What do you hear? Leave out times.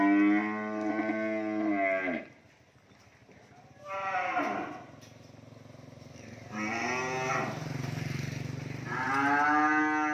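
Cattle mooing: four moos.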